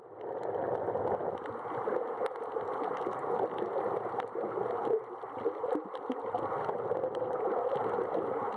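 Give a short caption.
Underwater ambience picked up by a camera held below the surface: a muffled, steady rushing and gurgling of water with scattered faint clicks.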